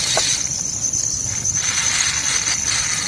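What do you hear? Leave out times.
Toy RC truck's small electric motor and gears whirring in spurts with short pauses between as it creeps along, over a steady high hiss.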